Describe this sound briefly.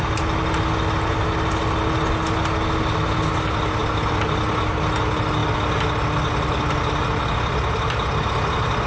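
Mack semi truck's diesel engine running steadily while the hydraulic hoist raises the dump trailer's box.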